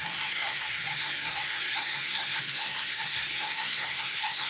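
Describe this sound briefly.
HO scale Bachmann model trains running on sectional track: a steady whirring hiss of the small electric motors and wheels on the rails.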